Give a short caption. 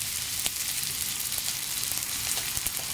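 Steak sizzling in a hot cast-iron skillet: a steady frying hiss crackling with many small spits and pops.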